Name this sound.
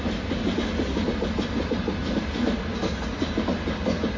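train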